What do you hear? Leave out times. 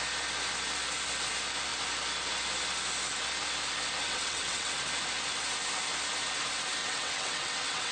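Belt grinder running steadily with a constant motor hum.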